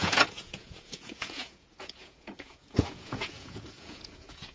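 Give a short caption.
Someone rummaging for grooming brushes in a cluttered tack room: scattered knocks of handled objects, rustling and footsteps.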